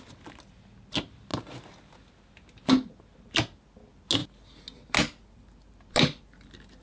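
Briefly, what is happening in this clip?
Thick, glossy slime being squished and poked by fingers, making wet clicks and pops.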